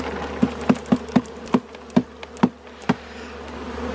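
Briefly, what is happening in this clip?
A swarm of honeybees buzzing around an open hive box of frames, a steady hum. Over it come many sharp knocks and clicks, thickest through the first two-thirds.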